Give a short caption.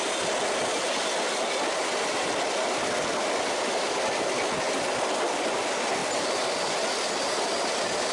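Narrow-gauge electric tramcars running along the track: a steady rumble and rattle of wheels on rails.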